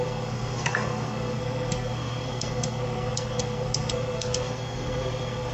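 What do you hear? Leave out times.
Light, scattered clicks of a computer mouse, some in quick pairs and short clusters, over a faint steady electrical hum.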